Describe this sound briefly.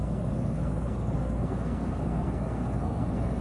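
Balkar 7500 Crop Star track combine harvester running, its Ashok Leyland four-cylinder 76 hp non-turbo diesel engine making a steady low rumble with the machine's running gear.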